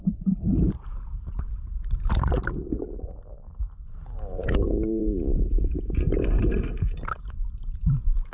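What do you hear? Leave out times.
Muffled underwater sound around a freediving spearfisher.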